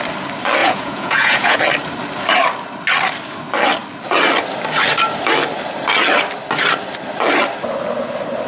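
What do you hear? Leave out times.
A spatula stirring and scraping thick masala with chopped capsicum around a large metal cooking pot, in a run of quick scraping strokes over a low frying sizzle.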